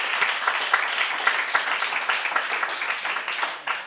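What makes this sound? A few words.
audience applause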